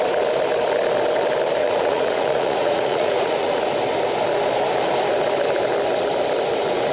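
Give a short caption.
Steady jet engine and rushing-air noise inside an F/A-18F Super Hornet's cockpit, from its twin turbofans and airflow over the canopy.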